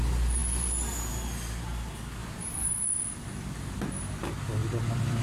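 A low steady rumble, with two sharp clicks about four seconds in as the metal clutch master cylinder body is handled on a steel workbench.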